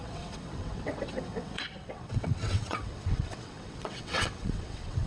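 Wooden sticks being set down on a rusty metal rack: several sharp knocks of wood on metal and wood, with light scraping between them. The loudest knock comes a little under one and a half seconds in.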